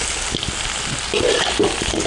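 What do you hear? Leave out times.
Porcupine meat sizzling as it is stir-fried in a hot pan.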